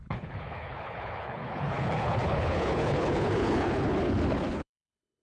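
Rocket motor of a missile at liftoff: a steady, rushing exhaust noise that grows louder about two seconds in and cuts off suddenly near the end.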